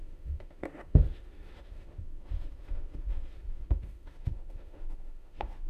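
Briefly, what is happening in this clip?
Crochet handling noise: a hook and macrame cord rubbing and rustling as stitches are worked, with a few soft knocks.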